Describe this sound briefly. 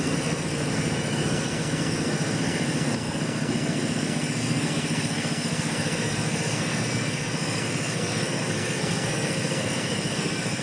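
Worthington OF5S-2 natural gas compressor unit running at a steady speed: a loud, even machinery din with a low hum.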